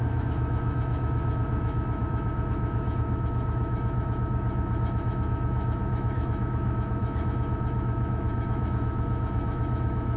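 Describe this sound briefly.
A Class 66 diesel locomotive's 12-cylinder two-stroke engine running under power, heard from the cab, with a steady low drone.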